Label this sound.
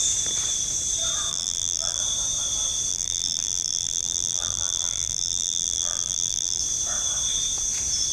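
insects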